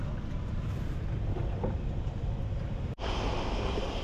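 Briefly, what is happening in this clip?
Wind buffeting the microphone over rushing, churning water of the power plant's warm-water outflow current.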